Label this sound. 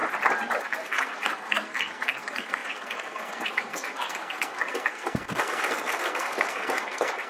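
applause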